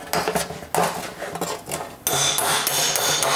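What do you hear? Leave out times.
Slapper hammer striking a welded sheet-metal fender panel over an egg-shaped dolly, hammer-and-dolly work to raise the low spots along the weld and knock down the highs. A few separate blows come first.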